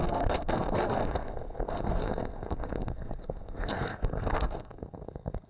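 Muffled rumbling and splashing of water over a Sony Xperia Z smartphone's microphone as the phone is held in water, with crackles and knocks. It drops quieter about five and a half seconds in, then comes back loud near the end.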